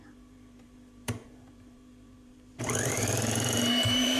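Electric hand mixer switched on about three seconds in. Its motor winds up in pitch, then runs steadily as the beaters whip cream cheese filling. A short click about a second in.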